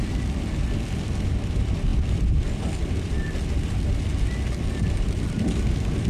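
Car driving on a rain-wet road, heard from inside the cabin: a steady low road and engine rumble.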